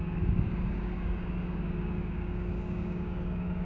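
DB Class 294 diesel-hydraulic shunting locomotive running light, its diesel engine giving a steady low drone.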